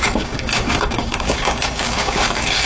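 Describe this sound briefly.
Sports trading cards handled on a table: irregular light clicks and taps as cards are flipped and set down.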